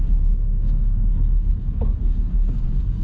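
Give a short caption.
A car driving: a steady low rumble of engine and road noise, with a few faint clicks and knocks now and then.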